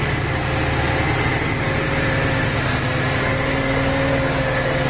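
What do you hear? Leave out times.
Mercedes-Benz E200 Kompressor's supercharged 1.8-litre petrol four-cylinder idling steadily, heard from over the open engine bay.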